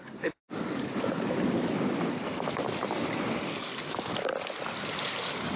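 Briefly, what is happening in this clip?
Wind-driven waves lapping and splashing against a rocky lakeshore, with gusting wind on the microphone.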